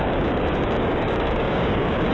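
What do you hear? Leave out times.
Steady rushing noise of an E-flite F-15 RC jet in flight, heard from a camera mounted on the airframe: airflow over the microphone and the jet's electric ducted fan blend into one even roar with no distinct whine.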